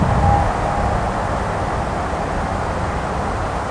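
Steady low rumble of distant motorway traffic, with two faint brief tones near the start.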